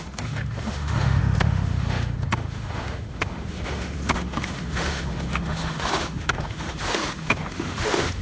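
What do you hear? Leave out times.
Irregular splashing and sloshing in shallow muddy water, many small splashes in quick succession.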